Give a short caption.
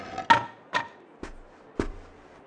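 Foley of knocks and footfalls on wood and stone, about five sharp hits. Scraping and rubbing runs between them.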